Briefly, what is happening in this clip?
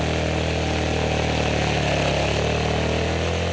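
Yamaha Grizzly 450 ATV's single-cylinder engine running under load as it pushes through mud and water, its pitch rising and falling with the throttle.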